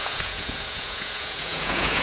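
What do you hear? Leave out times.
An FRC competition robot's motors and mechanisms running, a steady mechanical whir and rattle.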